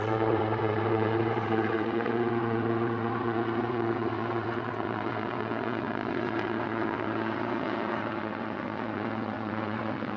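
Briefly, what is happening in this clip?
Puma helicopter flying past.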